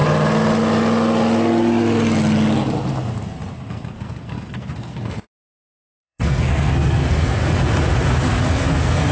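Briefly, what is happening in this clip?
Loud exhausts of hot rods and muscle cars driving past, in three short clips split by brief silences: a late-model Ford Mustang.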